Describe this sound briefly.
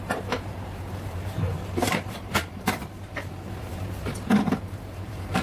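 Philips HR7520 food processor: scattered plastic clicks and knocks as its parts are handled.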